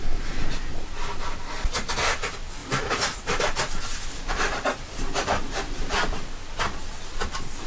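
A series of short, irregular scrapes and rubs as a hand-made model railway viaduct section is pushed and slid into its slot on the layout, board rubbing against board.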